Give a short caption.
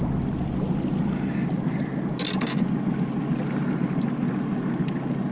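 Small fishing boat under way at trolling speed.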